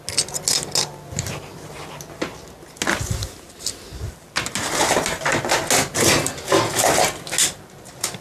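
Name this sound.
handling noise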